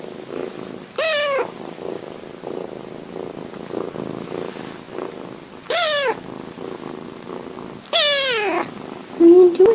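Manx kitten purring softly and steadily, broken by three high-pitched meows that each fall in pitch: one about a second in, one about five and a half seconds in, and a longer one near the end.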